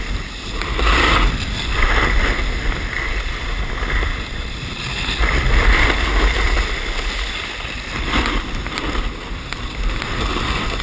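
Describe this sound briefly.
Snowboard sliding and scraping over packed snow down a run, a hiss that swells and fades with each turn.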